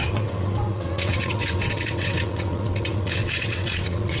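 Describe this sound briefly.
Salt being put into a pot of water from a cylindrical salt container: four or five short bursts of fast, dry crackling, over a steady low hum.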